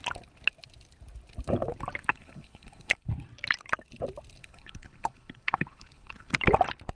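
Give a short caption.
Muffled underwater sound picked up by a camera in a waterproof housing: irregular splashing, bubbling and sharp knocks.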